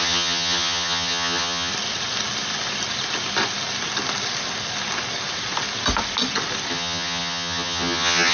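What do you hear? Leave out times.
Fried tofu sizzling in a nonstick frying pan as a splash of soy sauce and mirin cooks down over it: a steady hiss, broken by a few sharp clicks.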